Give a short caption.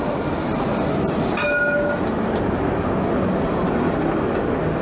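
Alstom Citadis light rail tram rolling past at close range, a steady running noise of wheels on rails.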